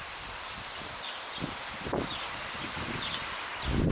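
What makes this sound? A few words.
ambience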